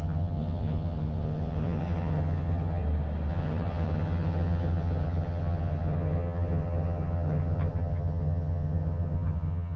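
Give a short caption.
Bobcat skid-steer loader's diesel engine running steadily as the machine levels dirt with its bucket. Its deep hum dips briefly a few times.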